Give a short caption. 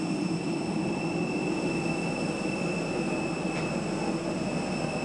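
Steady jet aircraft noise on the apron: a broad rumble with a constant high whine.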